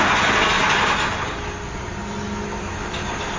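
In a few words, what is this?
ship engine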